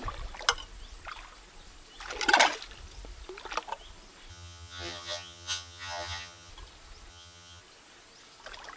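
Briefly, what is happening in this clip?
Bare feet wading through a shallow, rocky stream, stepping and splashing in the water in a string of irregular splashes.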